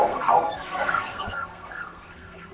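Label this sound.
birds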